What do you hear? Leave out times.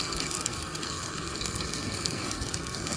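Egg rolls deep-frying in hot oil in a cast iron skillet, a steady sizzling.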